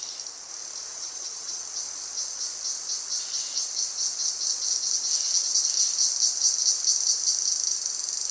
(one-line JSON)
{"title": "Koh Bulon Lae, Thailand - drone log 05/03/2013", "date": "2013-03-05 12:51:00", "description": "cicadas around noon, Koh Bulone\n(zoom h2, binaural)", "latitude": "6.83", "longitude": "99.54", "altitude": "35", "timezone": "Asia/Bangkok"}